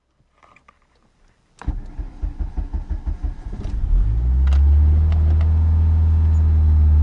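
Volkswagen Passat B3 1.8 single-point-injection engine cranked by the starter with an even pulsing for about two seconds. It catches about three and a half seconds in and settles into a steady, loud, abnormally high idle, the fault being a frozen mono-injection unit.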